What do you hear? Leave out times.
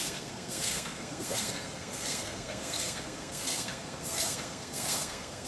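Three-dimensional box folder gluer running.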